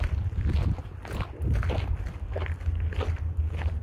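Footsteps of a person walking on a dirt trail, about two steps a second, over a low steady rumble.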